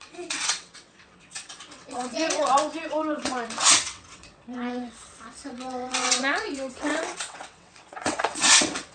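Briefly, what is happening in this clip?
Children's excited voices with loud high-pitched squeals, over Beyblade spinning tops clicking and clattering against each other and the walls of a plastic bin.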